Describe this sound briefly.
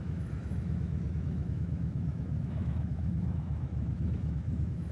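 City street traffic.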